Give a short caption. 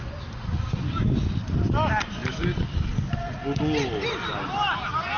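Men's voices shouting and calling out across an outdoor football pitch during play, over a low rumbling background.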